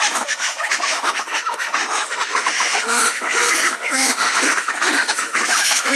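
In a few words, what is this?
duck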